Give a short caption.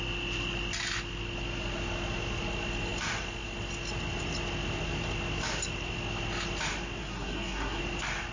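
Boom truck's engine running steadily under load, with about seven sharp metal clanks as the lifting chains and hardware are unhooked from the precast concrete septic tank just set in the hole.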